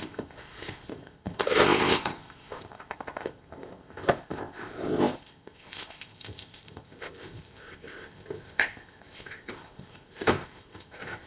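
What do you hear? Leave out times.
Cardboard shipping box being opened by hand.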